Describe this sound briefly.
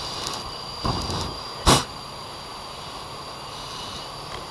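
Handling noise from a honey hunter working up a tree while smoking a wild bee nest.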